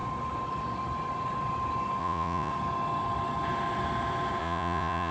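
A 460-volt three-phase electric motor driving a freshly rebuilt gearbox with new bearings and seals, running steadily with no load on the output shaft: an even hum with a steady high-pitched whine.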